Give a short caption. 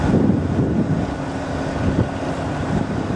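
Boeing 737-700's CFM56 jet engines rumbling steadily as the airliner touches down and rolls out along the runway, with heavy wind buffeting on the microphone.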